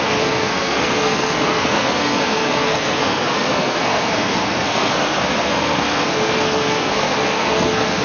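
Muddy floodwater of a desert wadi in spate rushing past in a fast torrent: a loud, steady, unbroken rushing noise.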